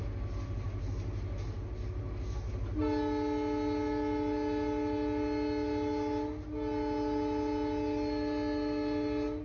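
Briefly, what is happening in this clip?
Horn of an EMD GT46PAC (WDP4) diesel locomotive heard from inside the cab, sounding long blasts.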